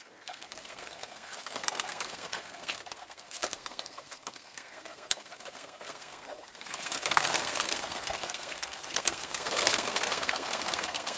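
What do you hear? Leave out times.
Domestic pigeons in a loft flapping and fluttering their wings, with some cooing.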